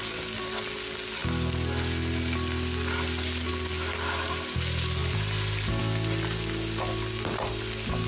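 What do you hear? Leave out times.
Salmon fillets sizzling as they fry in a non-stick pan, with a plastic slotted spatula clicking and scraping against the pan now and then as it breaks the fish into pieces.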